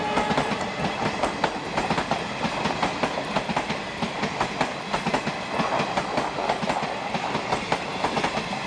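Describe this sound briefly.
Diesel locomotive passing close by with a deep engine drone.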